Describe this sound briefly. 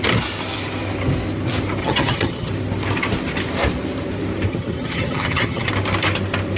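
Cardboard shipping box being opened and its packing handled: scattered rustles and light knocks of cardboard and paper.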